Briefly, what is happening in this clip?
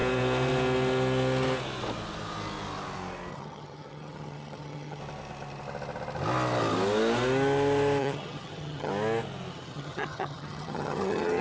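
Small motorbike engines revving hard.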